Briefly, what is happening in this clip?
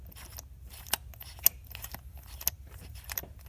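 Half-inch ratchet on a 21 mm deep socket clicking and clinking irregularly as it undoes a screw-in diesel injector, over a low steady hum.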